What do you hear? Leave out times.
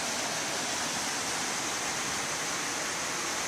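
Waterfall pouring into a rocky pool, a steady, unbroken rush of falling and churning water.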